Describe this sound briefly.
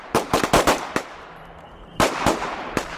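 Semi-automatic pistols firing from several shooters at once.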